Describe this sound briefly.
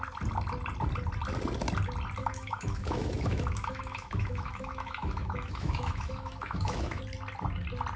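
Budgerigar bathing in a sink under a thin running tap: the water trickles steadily while the bird splashes and flutters its wet wings in it.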